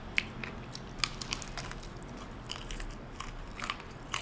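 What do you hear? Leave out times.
A person biting and chewing a crispy-coated fried chicken drumstick, with irregular sharp crunches and mouth clicks throughout.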